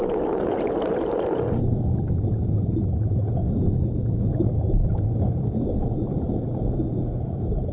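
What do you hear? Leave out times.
Muffled underwater rumble of water against a submerged camera housing, with a low steady hum and scattered small ticks.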